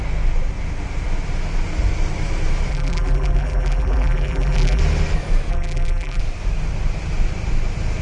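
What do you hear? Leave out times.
A bus driving on a rain-soaked highway, heard from inside the cabin: a loud, steady low rumble of engine and tyres with a hiss of rain and road spray.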